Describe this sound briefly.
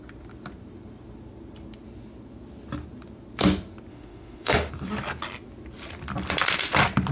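Thick clay slime being squished, kneaded and poked by hand, crackling and clicking.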